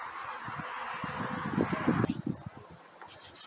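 A steady hiss that cuts off abruptly a little over halfway through, followed near the end by hands being rubbed together in a run of quick, short scraping strokes.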